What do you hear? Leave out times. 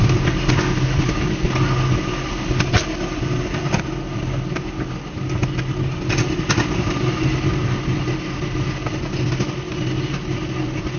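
Steady low mechanical hum, with scattered sharp clicks and clatters of pliers, wires and a driver being handled against a sheet-metal light fixture housing.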